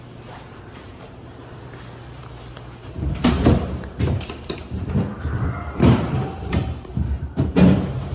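Kitchen wall-cabinet doors being opened and shut by hand: a series of knocks and clicks that starts about three seconds in, the loudest knock about six seconds in.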